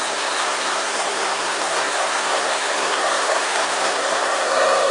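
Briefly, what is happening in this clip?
River rapids: whitewater rushing over and around boulders, a steady, unbroken rush of water.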